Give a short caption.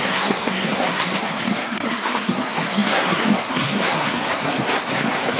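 Steady rushing noise, like wind and surf, running evenly with no distinct events.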